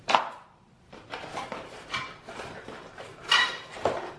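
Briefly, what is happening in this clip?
Cardboard packaging being handled: a cardboard insert tray is lifted out of a box and set down on a wooden tabletop.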